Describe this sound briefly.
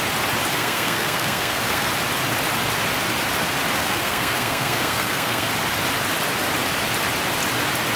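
Steady rain.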